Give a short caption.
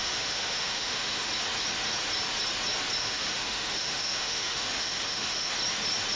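Burgsmüller L5.4 thread whirling head cutting the profile of a metal screw element: the cutting inserts on the spinning whirling ring chip metal from the workpiece in a steady, loud, high-pitched whine over a hiss of cutting.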